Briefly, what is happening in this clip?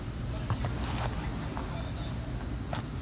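Small sewing scissors snipping embroidery jump stitches: a few faint, sharp snips spaced out over near-silent room tone.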